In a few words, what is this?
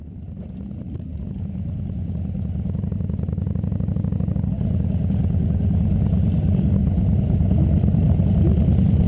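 motorcycle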